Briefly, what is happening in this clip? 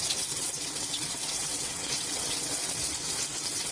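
Egg-coated eggplants frying in a wok of hot, foaming oil, with a steady, even sizzle.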